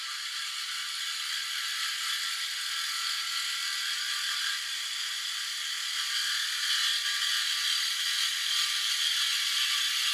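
Corded reciprocating saw cutting through the steel exhaust pipe of a 2013 Dodge Charger, a steady loud metal-cutting noise that stops abruptly near the end as the pipe is cut through to remove the muffler.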